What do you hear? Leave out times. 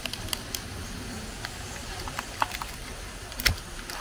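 Water sloshing and splashing in a plastic bowl as hands wash and rub pieces of smoked fish, with irregular small splashes, drips and clicks.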